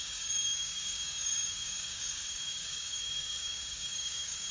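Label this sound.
dental drill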